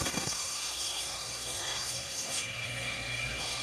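Grizzly table saw ripping a walnut board to width, the blade cutting steadily with a faint motor hum beneath; the high cutting hiss drops away near the end as the cut finishes.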